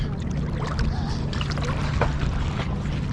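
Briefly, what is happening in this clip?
A boat's engine idling with a steady low hum.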